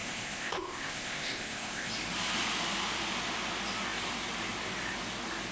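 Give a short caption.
Steady whooshing noise of fans and test equipment in a small room.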